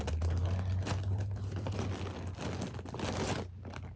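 A small plastic toy bag crinkling and rustling as it is handled up close, in irregular bursts with light clicks.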